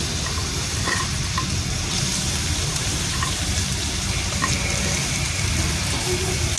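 Green bell pepper strips sizzling in hot oil in a wok, a steady hiss with a few small pops. Two sharp clicks come near the end.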